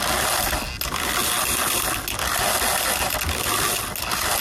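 Motor of a prewar Lionel 226E locomotive running with its drive wheels spinning on the track, a steady whir broken by irregular sharp clicks. The E-unit reversing unit keeps tripping, which the owner suspects may come from poor conductivity through the pickup rollers.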